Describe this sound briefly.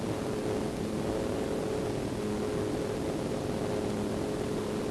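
Aventura II amphibian's engine and propeller running steadily at cruise power, with air rushing past the airframe.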